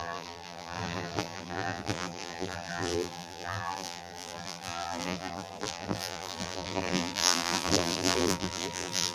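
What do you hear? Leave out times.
Puppies and an adult dog romping on snow: irregular scuffling and crunching of paws and footsteps.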